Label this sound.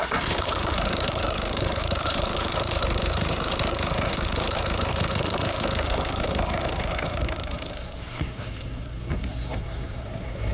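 diesel engine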